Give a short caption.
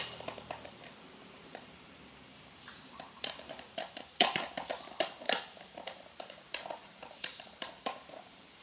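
Clear plastic packaging being handled by hand: irregular sharp clicks and crinkles, scattered unevenly throughout, some louder than others.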